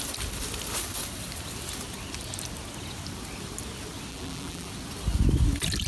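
Mostly quiet for about five seconds. Then low bumping and rustling, and a small fish splashing into a bucket of water near the end, the loudest splash at the very end.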